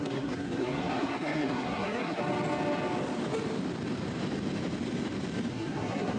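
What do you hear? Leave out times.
Union Pacific freight train passing at close range, its wheels and cars rumbling steadily on the rails.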